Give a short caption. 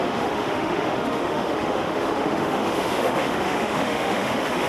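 Roller skate wheels rolling fast over asphalt, a steady rough roar mixed with wind buffeting the microphone.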